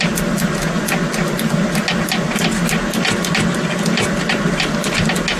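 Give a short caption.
A fingertip in a rubber finger cot rubbing thermal paste across the metal lid of a CPU: a fast, irregular run of small clicks and ticks over a steady low hum.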